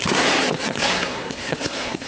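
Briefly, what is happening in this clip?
Fireworks going off.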